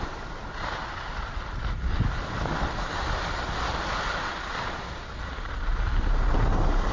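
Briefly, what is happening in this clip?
Wind buffeting the microphone of a camera carried by a moving skier.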